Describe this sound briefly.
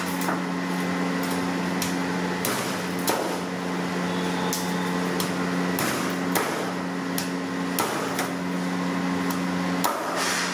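Steel cleaver chopping blocks of frozen fish on a wooden chopping board: irregular sharp knocks of the blade striking through the ice-hard fish into the wood, over a steady low hum.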